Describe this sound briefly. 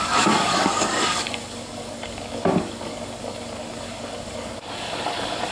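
Power XL air fryer running with a steady fan hum. Over it come several clicks and knocks from the basket drawer being handled.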